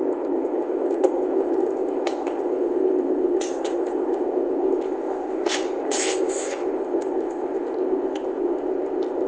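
Cooked shellfish being peeled and eaten by hand: soft wet squishing and small shell crackles, with a cluster of louder wet eating sounds about five and a half to six and a half seconds in, over a steady background hum.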